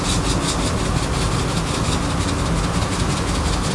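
Steady background hum and hiss, room tone with no distinct event.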